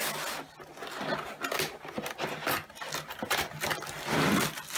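Cardboard box handled and opened: irregular scrapes and light knocks, with a longer sliding rustle of cardboard about four seconds in.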